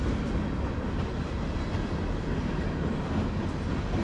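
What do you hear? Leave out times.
Empty bulkhead flatcars of a long CSX freight train rolling past: a steady, loud rumble of steel wheels on rail, with scattered clacks.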